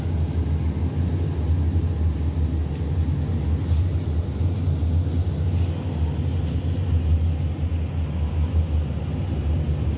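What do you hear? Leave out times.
Škoda 15T low-floor tram heard from inside while under way: a steady low rumble of wheels on rails and running gear.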